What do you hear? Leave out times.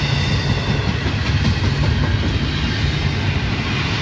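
Double-stack intermodal freight train rolling past at close range.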